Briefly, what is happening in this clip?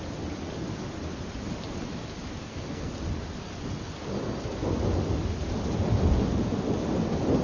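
Thunderstorm: steady rain falling throughout.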